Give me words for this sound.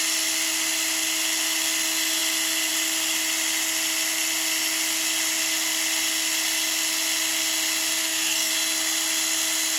Sound effects > Objects / House appliances
TOOLPowr Power Screwdriver Nicholas Judy TDC
A power screwdriver.
screwdriver, power-screwdriver, power